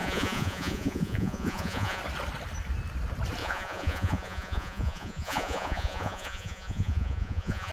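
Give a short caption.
Wind buffeting the microphone over water noise on a river raft.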